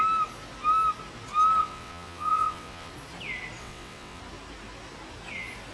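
Baby macaque giving shrill, whistle-like coo calls for its mother: four short arched calls in quick succession, then two fainter falling calls.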